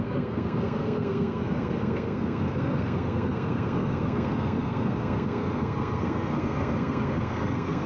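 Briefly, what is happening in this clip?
Heavy diesel earthmoving machinery working: a large excavator digging and a Komatsu crawler dozer pushing soil.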